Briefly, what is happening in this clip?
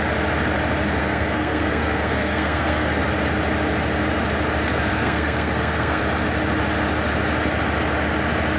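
A machine's engine running steadily on the building site, an even drone with a constant hum.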